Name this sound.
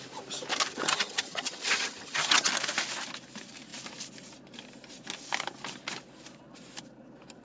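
paper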